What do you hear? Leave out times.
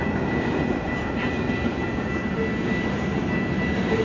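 Train cars rolling past on the rails, a steady loud rumble of wheels on track. A thin, steady high whine runs through it.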